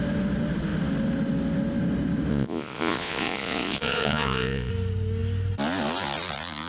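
A sport motorcycle's engine running steadily at road speed. About two and a half seconds in it changes abruptly to dirt bike engines revving up and down in quick swells, with one brief held high rev.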